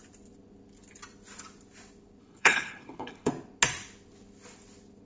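Eggs being cracked into terracotta cazuelas: three sharp knocks, one about two and a half seconds in and two close together about a second later, with light clinks and rustles of handling between them.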